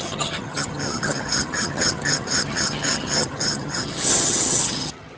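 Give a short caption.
A person snorting up the nose.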